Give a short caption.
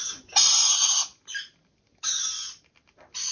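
Baby rainbow lorikeet giving harsh, raspy begging squawks while being spoon-fed.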